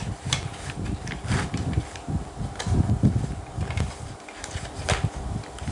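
Handling noise: a shifting low rumble with a few sharp clicks and knocks as the plastic switch-box enclosure halves and the boards inside are moved and set down on the bench.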